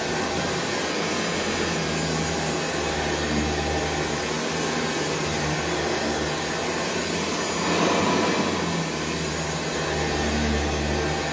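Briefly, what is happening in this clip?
Upright vacuum cleaner running steadily on carpet, its motor hum swelling and easing a little as it is pushed back and forth. It is powered from an APC battery backup that has been unplugged from the wall and is running on battery; the unit's light is blinking red, a sign it is not happy with the load.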